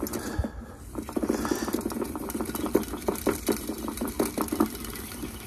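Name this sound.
cassette reels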